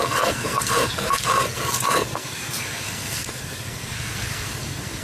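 Stone muller grinding dried red chilies on a flat grinding stone (sil-pata): rapid rhythmic scraping strokes, about four a second, that stop about two and a half seconds in, leaving only low steady background noise.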